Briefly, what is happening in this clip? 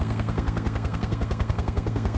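Helicopter rotor chopping with a rapid, even beat over a steady low engine drone.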